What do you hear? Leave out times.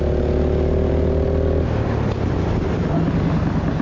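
Go-kart engine being driven hard.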